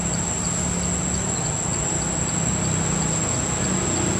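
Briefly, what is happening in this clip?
Insects calling: a steady high-pitched shrill that holds unbroken throughout, with a fainter pulsing trill beneath it. A few short high chirps come and go.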